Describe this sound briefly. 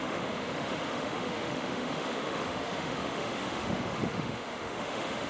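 Ocean surf breaking and washing over volcanic lava rocks: a steady, dense wash of water noise.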